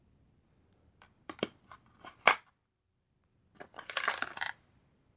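Small hard plastic vintage Star Wars action figures clicking and clattering against the compartments of their plastic storage case as one is put back and another taken out: a few sharp clicks, the loudest about two seconds in, then a short rattle about a second later.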